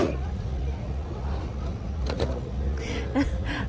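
A steady low hum in the background, with a few light clicks and knocks as small lidded glass jars are handled; a woman's voice is heard briefly near the end.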